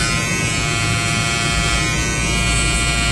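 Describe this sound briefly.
Electric hair clipper buzzing steadily while it cuts hair on top of the head, with a few faint clicks along the way.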